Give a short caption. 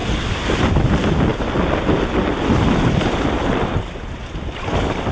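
Wind buffeting the microphone of an action camera on a windsurf rig under sail, mixed with choppy lake water splashing and rushing along the board.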